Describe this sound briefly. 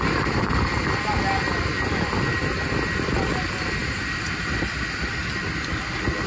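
Construction-site background noise: a steady low rumble.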